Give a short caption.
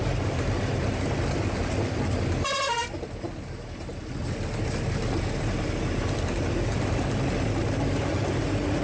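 A road vehicle's engine and road noise run steadily, heard from inside the cabin while driving.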